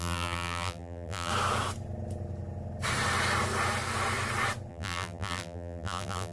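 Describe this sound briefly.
Airbrush spraying paint onto a small crankbait lure in on-off bursts of varying length.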